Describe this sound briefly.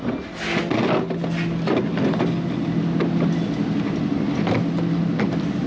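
Plastic clicks and knocks of a panel air filter being handled and seated into a plastic air filter box.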